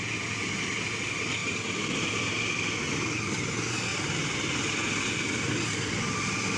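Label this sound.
hand tractor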